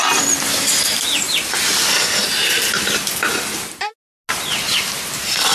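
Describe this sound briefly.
Metal spoon scraping and clinking against an aluminium pressure cooker as cooked rice is scooped out, with scattered sharp clinks.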